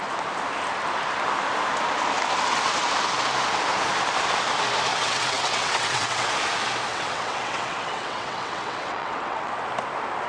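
Steady street traffic noise that swells as a box truck drives past close by, its low engine hum and tyre noise rising to a peak around the middle and then fading back to the general traffic hiss.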